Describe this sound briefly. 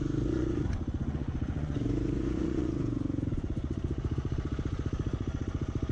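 KTM enduro dirt bike engine working under load on a steep rocky climb, its revs rising and falling in bursts with the throttle.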